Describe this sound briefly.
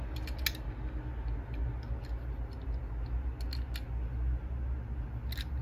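Scattered light clicks and taps of a die-cast toy car being turned over in the fingers.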